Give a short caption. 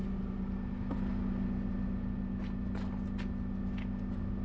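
Engine of the lifting machine running in a steady drone under load as it hoists a truck body off its frame on straps.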